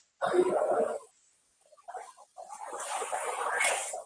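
Indistinct background noises coming through a participant's unmuted microphone on a video call: a short burst about half a second in, then a longer stretch from about two seconds in that grows louder toward the end.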